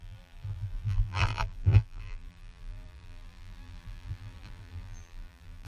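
2019 Volkswagen Jetta GLI's 2.0-litre turbocharged four-cylinder idling with a new aftermarket exhaust, heard from inside the cabin as a steady low rumble. A short cluster of knocks and rustles comes about a second in, and another near the end.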